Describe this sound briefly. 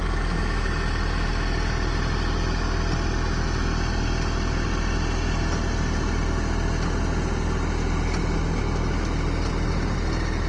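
Massey Ferguson 254S tractor's diesel engine running steadily while pulling a Welger WSA 350 low-pressure baler as it picks up and bales hay.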